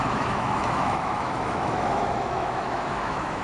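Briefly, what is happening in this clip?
Moka Railway Moka-14 diesel railcar approaching along the track, its engine running as a steady noise.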